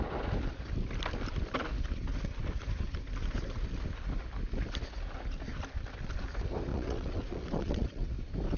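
Heavy wind buffeting the camera microphone as a mountain bike rolls fast down dirt singletrack, with tyre rumble and a few sharp rattles and clacks from the bike over bumps.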